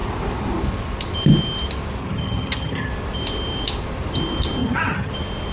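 Small titanium butterfly-style pocket knife being opened and closed by hand: a handful of light metallic clicks as its handles and latch knock together, some with a short high ring. The sharpest click comes about one and a half seconds in.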